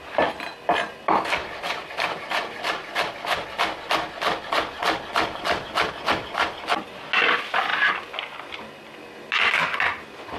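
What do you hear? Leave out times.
Chef's knife chopping vegetables on a wooden cutting board: sharp, uneven knocks of the blade on the board.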